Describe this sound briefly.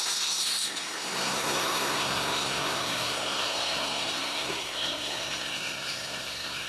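Handheld electric marble cutter with a diamond disc cutting through an inlaid marble border strip.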